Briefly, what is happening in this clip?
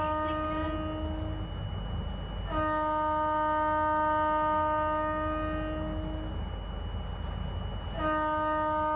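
Locomotive horn sounding long warning blasts while running through thick fog.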